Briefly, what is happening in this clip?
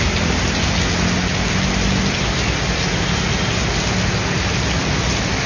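Heavy rain pouring steadily onto paved paths, puddles and foliage. There is one sharp knock late on.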